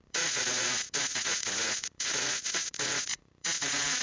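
A man's voice coming through a crude homemade Arduino and nRF24 walkie-talkie, buried in loud hiss and buzzing static and broken into choppy stretches with brief dropouts. The transmission is so bad that the words can't be made out.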